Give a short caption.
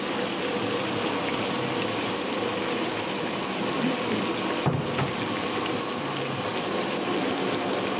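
A large aluminium pot of water boiling hard over a gas fire: a steady rush of bubbling and hissing.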